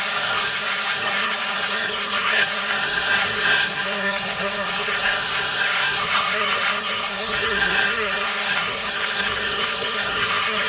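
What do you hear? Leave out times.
A small electric drone's motors and propellers buzzing steadily in flight.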